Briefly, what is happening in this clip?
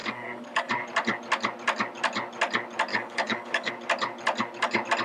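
Serger stitching slowly in coverstitch mode.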